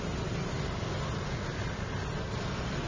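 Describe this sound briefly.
A group of motor scooters on the move, heard from among the pack: a steady low rumble of engines and road noise.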